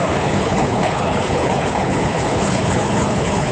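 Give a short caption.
Tyne & Wear Metrocar train running past close by: a loud, steady rumble of its wheels on the rails.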